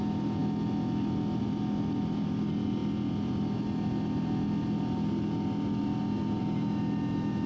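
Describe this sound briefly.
Boeing 777-200's Pratt & Whitney PW4000 turbofan engines at climb power, heard inside the cabin next to the wing: a steady low drone with a steady whining tone above it.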